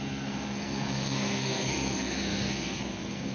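A vehicle driving on a wet road: a steady engine drone with a constant low tone under the hiss of tyres on the wet surface. It grows slightly louder in the middle.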